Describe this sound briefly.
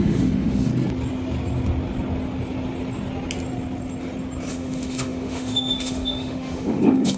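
Eating sounds: soft chewing and handling of food.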